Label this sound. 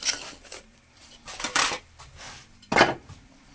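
drill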